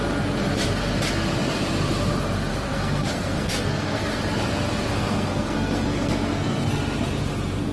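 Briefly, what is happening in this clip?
An AGC regional train passing close by, with a steady low drone from its running gear and traction. Its wheels click over rail joints.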